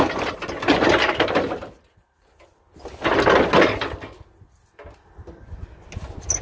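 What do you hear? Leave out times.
Metal clanking and scraping in irregular bouts, with short pauses: a scrap washing machine and its lifting chain being wrestled around by hand on a homemade crane.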